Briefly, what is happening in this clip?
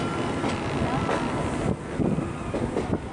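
Running noise of an express train's coaches heard from an open carriage door.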